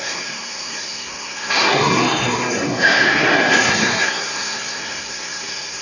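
GD-500 forging roll machine rolling a red-hot steel bar: a loud rolling pass of metal-on-metal noise starts about one and a half seconds in and lasts about two and a half seconds, with a steady high tone in its second half, over the machine's steady running noise.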